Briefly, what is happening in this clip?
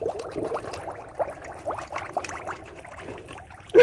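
Muddy water trickling and sloshing as hands work at the mouth of a flooded fish burrow.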